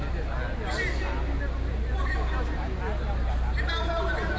Xinyi Rd - Protest
Protest against the government, A noncommissioned officer's death, Sony PCM D50 + Soundman OKM II
3 August 2013, 20:38